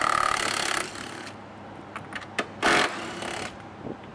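Cordless drill-driver spinning a 10 mm socket to back out bolts, its motor whining in two bursts: about a second long at the start, and a shorter one about three seconds in.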